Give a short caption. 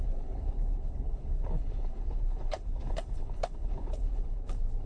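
Off-road vehicle driving slowly over a wet, rutted dirt track: a steady low engine rumble.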